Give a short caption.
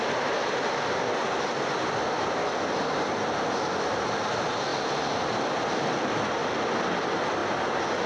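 Steady, even din of a large indoor amusement park, a noisy rush with no single event standing out.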